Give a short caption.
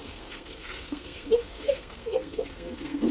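Water spraying from a handheld shower head onto a dog's coat and the tiled floor, a steady hiss with a few brief louder splashes.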